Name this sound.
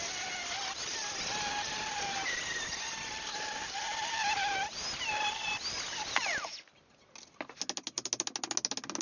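angle grinder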